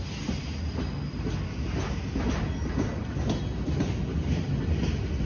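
Loaded flatcars of a rail train rolling past on the track: a steady heavy rumble of steel wheels on rail, with repeated clicks and knocks as the wheels run over the rail joints.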